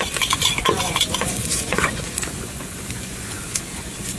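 Steel spoon stirring and clinking inside a steel tumbler, dissolving salt in water: a quick run of clinks over the first two seconds, then fewer, with a single tick near the end. Under it a faint steady hiss.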